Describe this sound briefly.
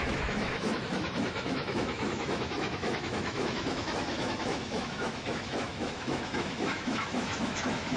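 Large-scale outdoor model railway train running past over the track.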